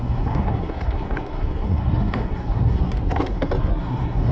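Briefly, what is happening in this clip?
Mountain bike riding over a dirt trail: steady wind buffeting the action-camera microphone and tyre noise, with sharp rattles and knocks from the bike over bumps.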